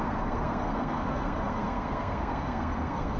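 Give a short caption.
Radio-frequency interference picked up by a Tascam DR-05X handheld recorder: a steady hiss-like noise with faint high whistling tones, relatively weak.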